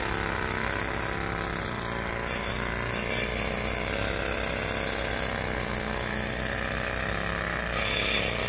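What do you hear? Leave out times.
Jackhammer hammering continuously in a fast, dense rattle.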